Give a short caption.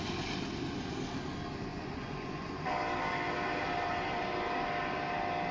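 Freight locomotive air horn sounding five blasts of different lengths.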